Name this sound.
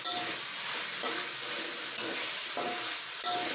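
wok stirring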